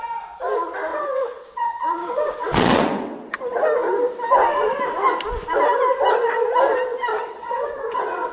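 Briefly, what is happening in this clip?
A pack of hunting dogs barking and baying over one another without pause, the sound of dogs holding a wild boar at bay.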